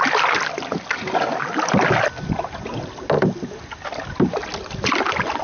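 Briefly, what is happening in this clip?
Canoe paddling.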